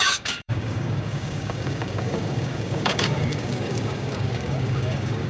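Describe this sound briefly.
A metal spatula clinks several times against a tawa as a chicken mixture is stirred. After an abrupt cut, oil sizzles steadily under a shami patty and a burger bun frying on the flat griddle.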